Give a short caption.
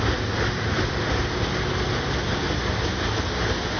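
Red stern paddlewheel of a paddlewheel boat turning and churning the water into splashing foam, over a steady low hum.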